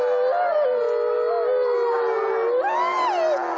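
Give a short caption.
A chorus of long, drawn-out howls, several voices overlapping and sliding up and down in pitch.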